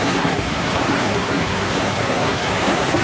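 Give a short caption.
Sea waves washing.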